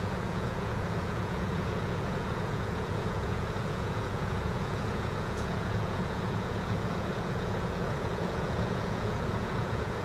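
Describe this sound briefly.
Heavy diesel engines of a recovery truck and a wheel loader running steadily.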